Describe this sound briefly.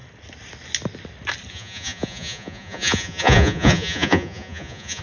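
Handling clicks and knocks of a 2011 Nissan Qashqai's driver's door being moved.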